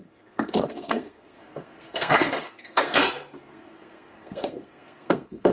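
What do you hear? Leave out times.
Metal wrenches clinking and clanking as they are handled and set down on a table.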